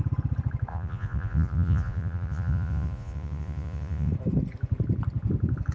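Royal Enfield Thunderbird 350's single-cylinder engine running at low revs while the motorcycle rides slowly over a dirt track, giving a steady, rapid thump.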